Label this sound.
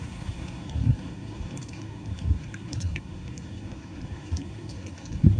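footsteps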